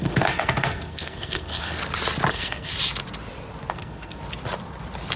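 Paper sticker sheets and plastic album sleeves rustling and clicking as they are handled, with a quick cluster of crisp clicks about half a second in and another near the middle.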